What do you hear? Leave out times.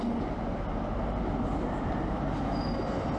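An LNER High Speed Train running past at low speed.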